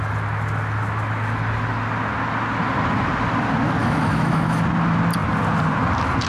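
Steady engine hum of road traffic, growing louder up to about four and a half seconds in and then dropping off suddenly, with a few faint clicks near the end.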